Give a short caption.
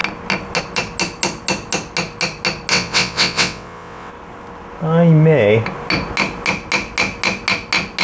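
Small hammer tapping on a bolt threaded into a VW bus rear axle end, trying to drive a new bearing into place in the reduction gear box.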